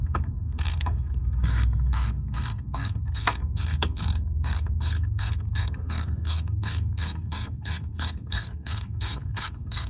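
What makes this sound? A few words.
ratchet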